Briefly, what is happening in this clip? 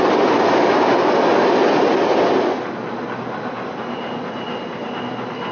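Double-deck electric suburban train (Sydney Tangara set) running past close by.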